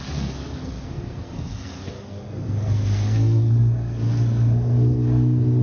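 Motorboat engine running with wind and water rushing past; about three seconds in the engine's steady hum grows louder.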